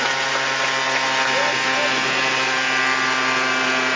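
Yamaha Aerox scooter's 50 cc two-stroke engine idling on the dyno, a steady drone that holds one pitch throughout.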